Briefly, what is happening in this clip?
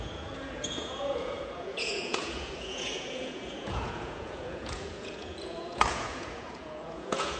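Badminton rally in a hall.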